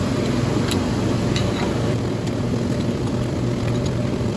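Steady low hum and hiss of shop background noise, with a few faint metallic clicks from a socket ratchet and Allen wrench tightening the lock nuts on big-block Chevy roller rockers.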